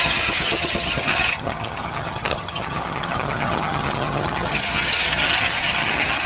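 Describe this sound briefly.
Circular headsaw of a steam-powered portable sawmill cutting through a log, belt-driven by a Case steam traction engine working under load.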